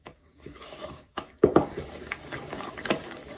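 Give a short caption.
A spoon stirring thick fritter batter in a plastic bowl to work out the floury lumps: wet scraping and squelching in stop-start strokes, with a few sharp knocks of the spoon against the bowl.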